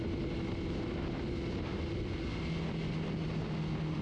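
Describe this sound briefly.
Superbike cruising at steady highway speed on a wet road: wind rushing hard over the microphone, with the engine's hum holding a near-steady pitch underneath and the sound of rain.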